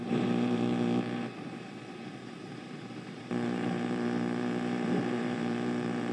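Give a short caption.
A steady low buzzing drone with many overtones, the strange noise coming from the boiler.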